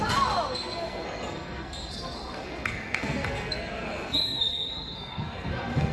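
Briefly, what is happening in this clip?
Indoor basketball game: a ball bouncing repeatedly on the court and short high sneaker squeaks, over a constant murmur of players' and spectators' voices.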